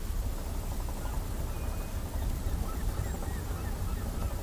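Wind buffeting the microphone, a steady low rumble, with a few faint bird calls about halfway through.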